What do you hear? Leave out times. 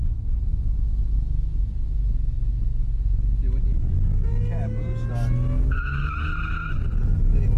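Turbocharged 3.8 L Buick V6 heard from inside the cabin, pulling hard through the gears, its pitch climbing and dropping several times.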